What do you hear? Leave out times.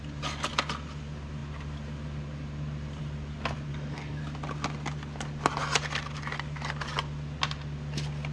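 Scattered light clicks and clinks of hand tools and metal parts being handled during engine assembly, over a steady low hum.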